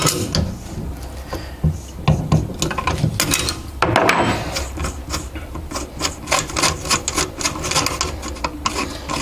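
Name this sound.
rivnut tool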